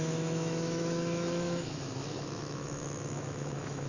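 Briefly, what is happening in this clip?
An engine accelerating through the gears.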